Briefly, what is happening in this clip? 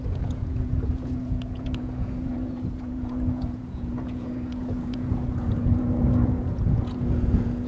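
Steady low hum of an electric trolling motor pushing the boat at trolling speed, under an uneven low rumble of wind buffeting the microphone.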